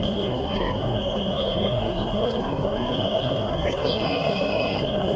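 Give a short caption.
A continuous chorus of frogs trilling, a steady high pulsing drone.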